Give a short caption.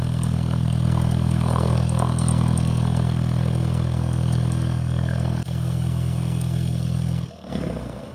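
Cessna 172's piston engine and propeller running at a steady low idle while taxiing.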